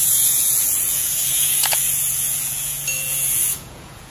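Pressure-washer lance spraying a car: a steady high hiss that cuts off suddenly near the end, over a low steady hum. There is one sharp click about two seconds in.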